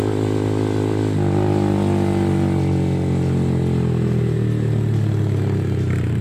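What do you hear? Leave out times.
Yamaha R15 V3's 155cc single-cylinder engine through an aftermarket R9 racing exhaust, heard from the rider's seat.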